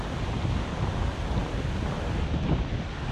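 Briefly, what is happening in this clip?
Strong sea breeze buffeting the microphone in a steady rumble, with surf washing onto the beach underneath.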